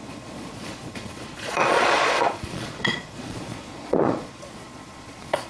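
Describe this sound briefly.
A measuring cup knocking and scraping against a stainless steel mixing bowl as flour is scooped and tipped in, in scattered clinks.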